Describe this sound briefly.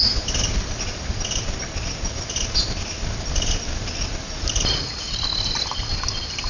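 Night insects calling: crickets trilling steadily at a high pitch, with scattered short chirps over a low background hiss.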